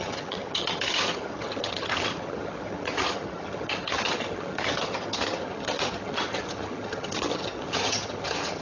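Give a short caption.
Hand-sanding a small 3D-printed plastic ring with sandpaper.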